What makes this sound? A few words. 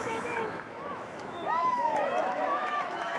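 shouting voices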